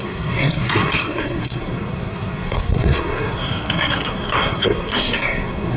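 A bunch of keys jangling and clinking against a metal padlock as a key is worked into it, with a dull knock about two and a half seconds in.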